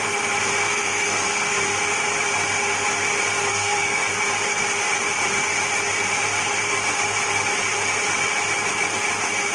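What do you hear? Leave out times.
Electric countertop blender running, blending a smoothie of fruit, milk and yogurt in its plastic jug.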